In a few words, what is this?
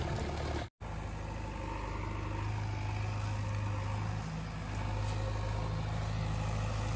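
backhoe loader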